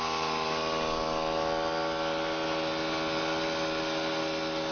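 A small engine running steadily at an even speed, its pitch easing slightly lower near the end.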